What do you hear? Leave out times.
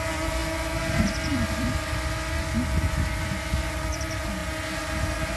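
DJI Mini 2 quadcopter hovering and flying low, its four propellers making a steady high-pitched buzzing whine.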